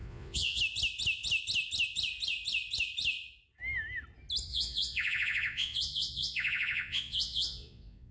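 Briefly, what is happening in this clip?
Black-winged myna (jalak putih) singing.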